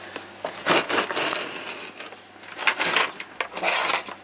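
Metal spanners and small hand tools clinking and rattling as they are rummaged through in a plastic parts bin, in three short bursts of clatter.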